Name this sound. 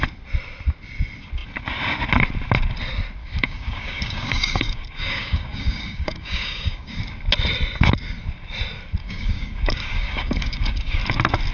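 footsteps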